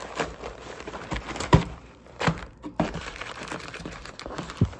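Plastic zip bag crinkling and rustling as it is handled and worked open, in irregular crackles, loudest a little under two seconds in.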